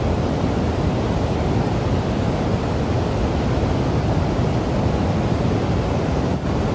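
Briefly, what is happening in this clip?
Waterfall rushing steadily: an even, unbroken noise of falling water, deepest and strongest in the low and middle range.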